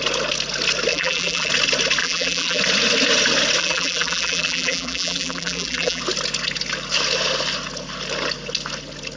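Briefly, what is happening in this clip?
African elephant drinking: water trickling and splashing as it pours from the trunk into the mouth and spills back into the pool.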